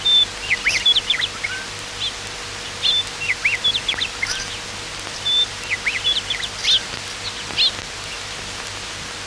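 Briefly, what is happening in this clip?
Small birds chirping in short, repeated high calls.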